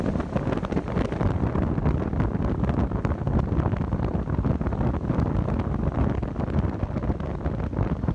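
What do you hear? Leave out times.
Wind buffeting the microphone of a phone held in a moving car, with the car's road and engine noise underneath.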